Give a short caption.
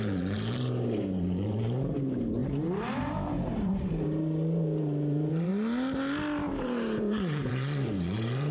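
Lotus Evora GT's supercharged V6 revving up and down over and over as the car spins donuts in snow.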